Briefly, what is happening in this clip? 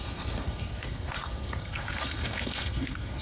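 Wet mud squelching and crumbling as a hand digs into a waterlogged earth bank, with many irregular wet clicks and crackles and muddy water sloshing. A steady low rumble runs underneath.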